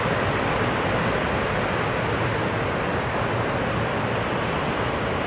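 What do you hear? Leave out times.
Ocean surf: a steady wash of breaking waves and white water rolling in.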